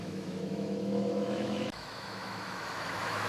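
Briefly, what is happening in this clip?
Sports car engines on a mountain road. The first car revs harder, its pitch rising as it accelerates.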